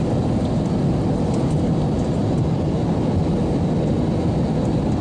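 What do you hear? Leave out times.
Steady cabin noise inside an Airbus A321 airliner on approach with flaps extended: a deep, even rush of engines and airflow, with a faint steady hum.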